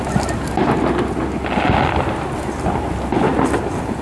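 Fireworks shells bursting over a river: several deep booms with echoing rumble between them, the strongest about two seconds in.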